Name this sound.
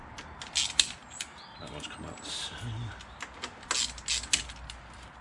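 ratchet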